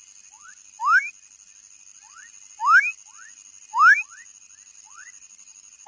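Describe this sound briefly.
A young frog calling.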